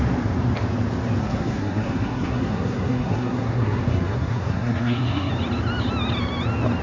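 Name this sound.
puppy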